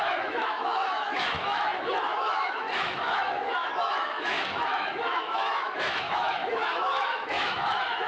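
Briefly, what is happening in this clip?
A crowd of men chanting and shouting loudly together over a steady rhythm of sharp hand slaps on chests: Shia mourners performing matam.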